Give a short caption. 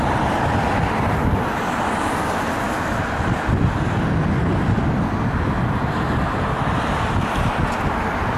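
Road traffic on a wet road: a steady tyre hiss that swells and fades as cars drive past one after another.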